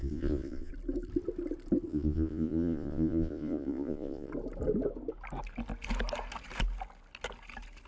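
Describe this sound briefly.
Muffled underwater noise from a diver's camera at a spearfishing dive.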